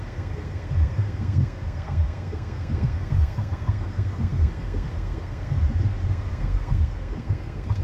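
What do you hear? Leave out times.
Low, uneven rumble inside a moving car: road and engine noise with irregular throbbing thumps.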